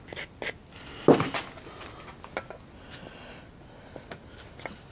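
Scattered light clicks and clinks of metal tools and engine parts being handled, with one sharper knock about a second in.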